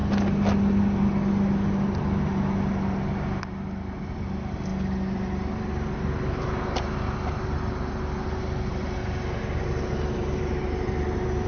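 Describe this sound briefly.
Steady mechanical hum of a running engine or machine, with a few light clicks along the way.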